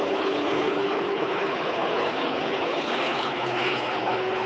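Engines of a pack of short-track race trucks running together at speed, a loud steady drone of several engines held at a near-constant pitch.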